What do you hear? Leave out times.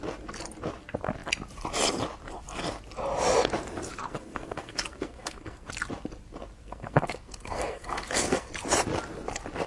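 Crunchy food being bitten and chewed: a steady run of small crackles with several louder crunches spread through.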